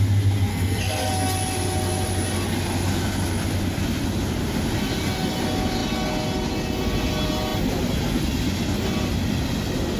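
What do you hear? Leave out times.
Union Pacific diesel freight locomotive approaching and passing, loud, with its horn sounding.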